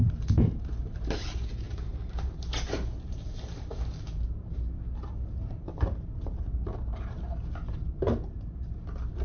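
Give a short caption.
Scattered clicks, light knocks and rustles of objects being handled on a table.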